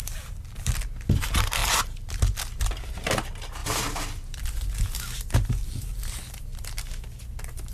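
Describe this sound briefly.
Hands opening a sealed box of trading card packs.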